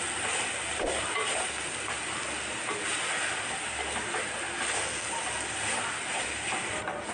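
Grated bottle gourd frying in ghee in a clay pot, sizzling while a spatula stirs and scrapes through it, with small clicks of the spatula throughout. A single sharp knock about a second in, the spatula striking the pot. The gourd is being fried until it turns soft.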